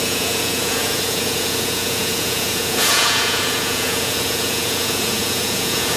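Hurco VMX30U five-axis vertical machining center running, a steady mechanical hum with a held mid-pitched tone. About three seconds in, a sudden hiss starts and fades over about a second.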